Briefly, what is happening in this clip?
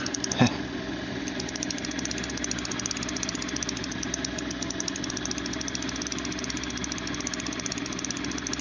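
Boat's outboard motor idling steadily with an even, rapid pulse.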